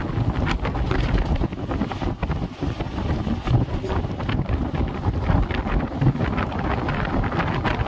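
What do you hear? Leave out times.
Moving passenger train heard from its open door: a steady rush of wind buffeting the microphone over the running noise and irregular clatter of the wheels on the track.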